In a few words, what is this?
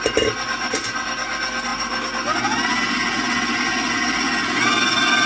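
stand mixer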